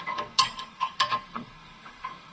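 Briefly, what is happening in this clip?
Wrench clicking in short irregular runs on the top nut of a sway bar link, like a ratcheting wrench on its back-swings.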